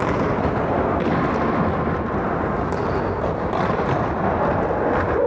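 Soccer ball knocked about by players' feet in an indoor game on a gym floor: three sharp knocks, the second a second after the first and the third about two and a half seconds later, over a steady noisy hall din.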